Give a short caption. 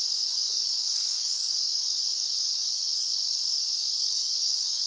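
Steady, high-pitched chorus of insects trilling without a break, typical of late summer.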